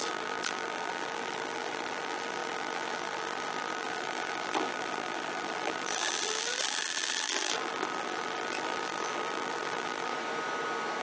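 CB linear amplifier's cooling fan running with a steady hum, with a few light clicks. About five and a half seconds in, a louder whir rises in pitch for about a second and a half and then cuts off suddenly.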